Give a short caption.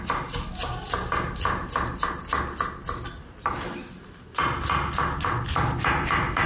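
Chef's knife rapidly shredding cabbage on a wooden chopping board.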